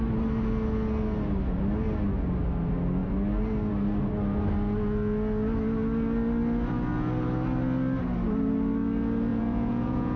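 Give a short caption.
Honda Civic race car's 1.6-litre four-cylinder engine at hard throttle, heard from inside the stripped cabin.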